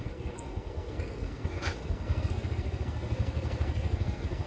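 Motorcycle engine running at low speed while riding, heard as a steady low rumble with wind buffeting the microphone. There is a light click about two seconds in.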